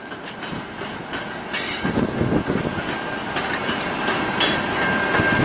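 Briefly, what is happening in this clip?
Covered grain hopper cars of a long freight train rolling past, their wheels clicking steadily over the rail joints, with a thin, steady high squeal running through.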